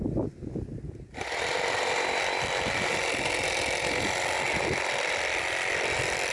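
Small chainsaw cutting firewood branches, starting about one and a half seconds in after a few low knocks, running steadily for about six seconds and then stopping abruptly.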